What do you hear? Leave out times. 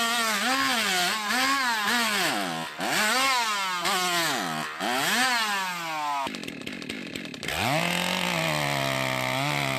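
Unlimited-class racing chainsaws cutting through a timber at full throttle. The engine pitch repeatedly sags as the chain loads up in the wood and climbs again as each cut clears.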